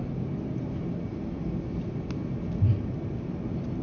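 A low, steady rumble of background room noise with no speech, broken by a faint click a little past two seconds and a single soft low thump near three seconds.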